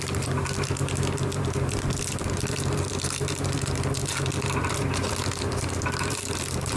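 Candy bar wrapper crinkling as it is opened by hand: a continuous run of small crackles and clicks.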